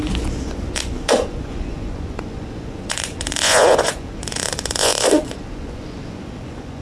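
A baby blowing raspberries: three short spluttering bursts of lip noise from her pursed lips a little past halfway. A single sharp click comes about a second in.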